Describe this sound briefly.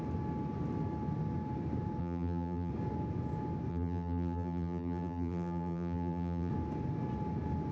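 Cabin noise of a Boeing 787-8 Dreamliner on final approach: the steady rush of its GEnx turbofan engines and the airflow, with a steady whine over it.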